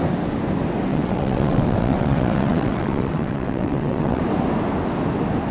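Sea surf breaking and washing up the sand in a steady rush.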